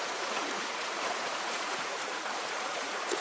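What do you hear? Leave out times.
A shallow rocky stream running, with splashing as people wade through the water.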